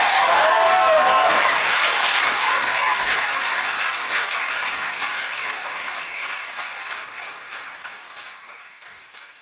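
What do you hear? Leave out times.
Audience applauding.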